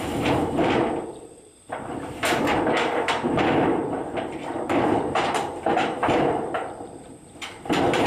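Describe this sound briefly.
Corrugated metal roofing sheets clattering and scraping as they are dragged and laid over a wooden roof frame.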